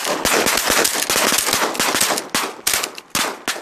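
Several hunters' shotguns firing a rapid volley of overlapping shots at flying snow geese, thinning out near the end.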